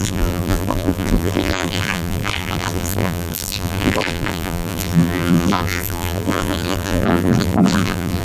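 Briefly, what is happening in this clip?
Chewing and wet mouth sounds of a person eating khichdi by hand, with many small scattered clicks and smacks. Fingers mix the soft rice and lentils on a steel plate between mouthfuls.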